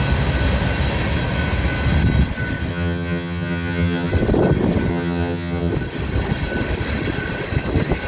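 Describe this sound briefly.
Freight train of tank cars rolling past.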